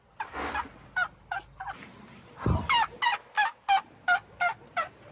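Asian elephants chirping: about a dozen short, high, squeaky calls, some rising and falling in pitch. A low thump comes a little before the middle.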